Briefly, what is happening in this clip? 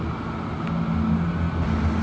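Model trains running on a layout: a steady low hum and rumble of their motors and wheels rolling on the track.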